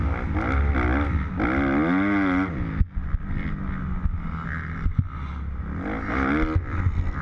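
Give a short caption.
Kawasaki KX250F four-stroke single-cylinder motocross engine revving hard through the gears, its pitch repeatedly rising and falling as the throttle is opened and shut while the bike is ridden around a dirt track. A steady low wind rumble on the microphone runs underneath.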